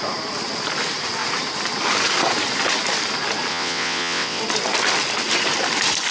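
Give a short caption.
Crackling rustles of leaves and branches as a baby macaque climbs through a tree.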